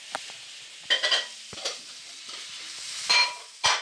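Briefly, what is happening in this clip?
LG front-loading washing machine mid-wash.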